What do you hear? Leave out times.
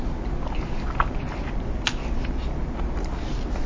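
Close-miked chewing of a mouthful of soft chicken and cheese enchilada, with many small, irregular wet mouth clicks. It opens with a brief hummed "mm".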